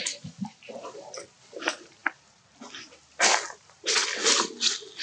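Long-tailed macaque grooming a young macaque at close range: irregular short scratchy noises and clicks, loudest from about three seconds in.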